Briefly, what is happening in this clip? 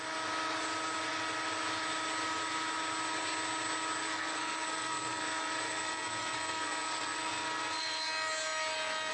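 Table-mounted router running with a steady high whine as timber is fed past an Amana Tool A.G.E. Roman ogee stile-and-rail bit, the cutting noise changing from one piece to the next.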